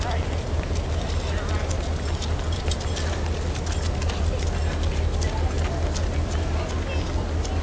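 Footsteps of many runners on street pavement: a stream of quick, irregular taps, over a steady low rumble and faint voices.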